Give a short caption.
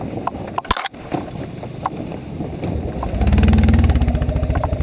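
Off-road motorcycle engine.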